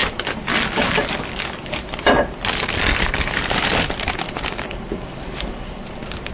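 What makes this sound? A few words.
ramen packet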